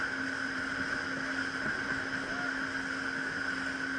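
Jet ski engine running at a steady cruising speed, its even engine note over the rush of water and spray.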